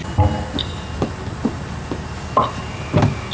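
Irregular dull wooden knocks and thumps, about six, the loudest about three seconds in, as a heavy Douglas fir bowsprit is worked through the bulwarks and bumps against the woodwork.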